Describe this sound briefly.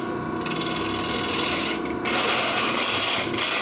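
A wood lathe runs with a steady hum while a turning tool cuts the spinning natural-edged wood of a birdhouse top.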